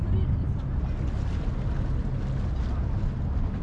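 Wind buffeting the microphone, a steady low rumble, with faint voices of passers-by behind it.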